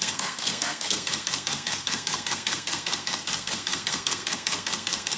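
Solenoid-driven IBM Selectric II typewriter printing on its own, its typeball striking the paper in a steady, rapid run of clacks, about seven a second.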